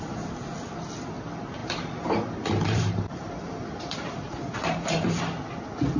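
A few short clinks and knocks of a spoon and spice containers while salt and spice powder are added to a wok of greens, the loudest about three seconds in and another about five seconds in, over a steady low hiss.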